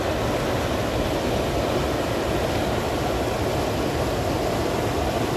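Mountain creek rushing steadily over rocks through white-water rapids.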